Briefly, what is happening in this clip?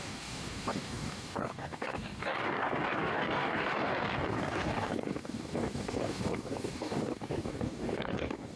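Gusty wind buffeting a phone's microphone over surf breaking on a beach.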